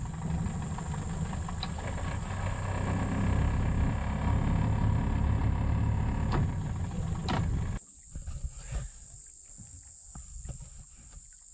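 Small outboard motor on an inflatable dinghy running at idle, a steady low drone that stops abruptly about seven and a half seconds in. A few knocks follow over a much quieter background.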